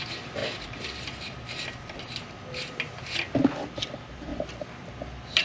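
Soft rubbing and small metallic ticks of a hex key turning a fine-threaded bolt into a bicycle chain tensioner by hand, with a sharper click near the end.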